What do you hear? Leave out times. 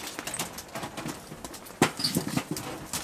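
Hands working at a small wood-burning tent stove: a run of light clicks and knocks from sticks of firewood and the metal stove door.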